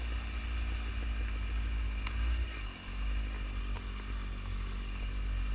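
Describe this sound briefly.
Trials motorcycle engine running at low revs on a gravel descent.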